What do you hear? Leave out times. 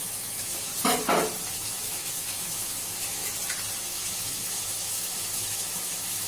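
Vegetables frying and sizzling in oil in a pan as eggs are cracked in.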